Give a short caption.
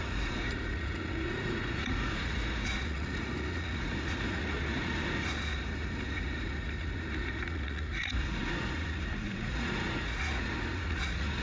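Ski-Doo Renegade 1200 snowmobile's four-stroke three-cylinder engine running steadily at low speed. Three sharp knocks cut in.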